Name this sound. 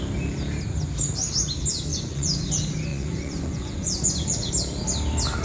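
bird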